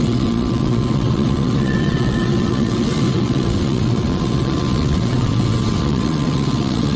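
Hydraulic scrap metal baler running: its electric motor and hydraulic pump hum steadily under load while a hydraulic cylinder swings the lid down over the scrap.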